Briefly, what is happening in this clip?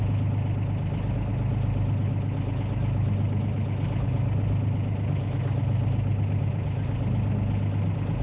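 Fishing boat's engine running steadily under way, a constant low drone.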